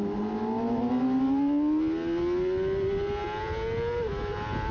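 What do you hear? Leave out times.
Inline-four sportbike engine heard onboard at racing speed. It pulls low revs out of a corner.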